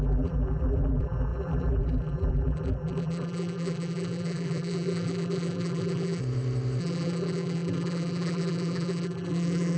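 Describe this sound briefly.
TBS Discovery Pro quadcopter's brushless motors and propellers whining steadily, heard from the onboard camera.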